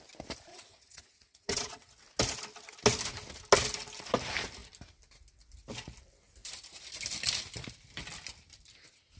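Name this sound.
rustling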